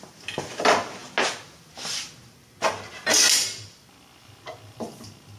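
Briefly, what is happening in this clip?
Metal clanks and clinks as a steel motorcycle muffler bracket and small metal parts are knocked and set against a cast-iron bench vise: about a dozen short knocks.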